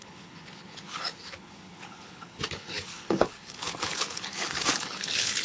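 Clear plastic accessory bags crinkling as hands rummage through them. It is sparse at first with a couple of light knocks, then busier and louder from about four seconds in.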